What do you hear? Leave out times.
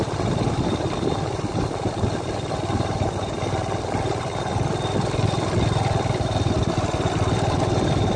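Small motorbike engine running steadily while riding along.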